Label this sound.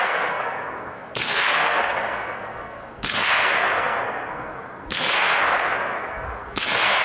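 rifle shots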